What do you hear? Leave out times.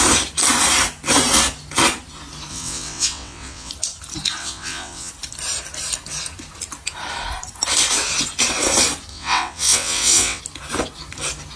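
Wide hand-made noodles in soup slurped in repeated bursts.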